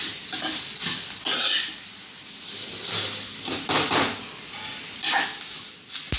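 Steel ladle stirring dried Byadagi red chillies as they roast in a little oil in a pan: irregular scraping and rustling strokes against the pan, with a sharp clink near the end. The chillies are being roasted until crisp.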